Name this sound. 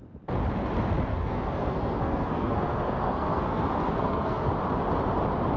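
wind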